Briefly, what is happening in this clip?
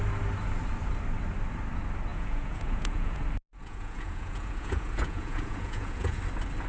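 Engine and road noise of a vehicle driving slowly, heard from inside its cab as a steady low rumble.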